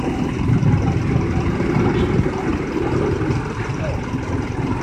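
Busy roadside noise: a vehicle engine running amid the chatter of a crowd of onlookers.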